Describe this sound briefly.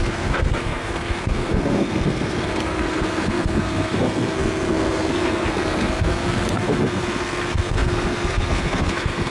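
Tecnam P92 Eaglet's Rotax 912 flat-four engine running steadily at low ground power.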